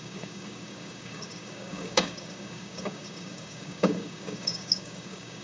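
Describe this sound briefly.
Cat batting a closet light's hanging pull chain: a few faint, sharp clicks.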